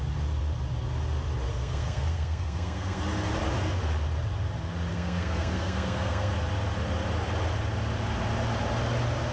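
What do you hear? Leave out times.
Freightliner race truck's heavy diesel engine at racing speed, a loud deep drone whose pitch climbs and drops repeatedly as the revs rise and fall through gear changes, with other race trucks close around.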